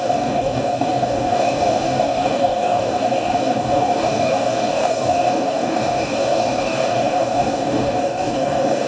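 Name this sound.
gas torch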